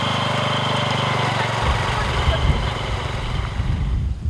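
A small motor hums steadily with a thin high whine. About two seconds in the hum gives way to uneven low rumbling, like wind on the microphone.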